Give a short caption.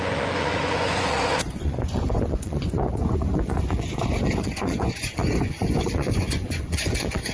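Steady outdoor engine and traffic noise with a low hum.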